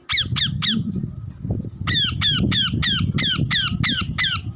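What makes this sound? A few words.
parakeet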